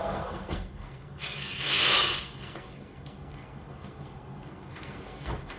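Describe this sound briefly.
Fabric curtains being drawn closed, their runners sliding along the curtain track in two pulls.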